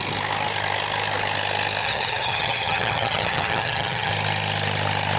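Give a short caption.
Farmall 450 tractor's engine running steadily under load as it plows snow, with a broad hiss of the blade pushing snow over it. It grows louder as the tractor comes up and passes close.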